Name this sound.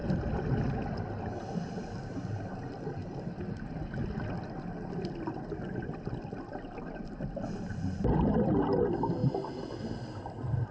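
scuba bubbles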